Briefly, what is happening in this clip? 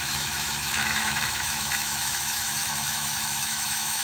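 Light clicks and rattles of a wrench working on the mirror's 10 mm mounting bolts.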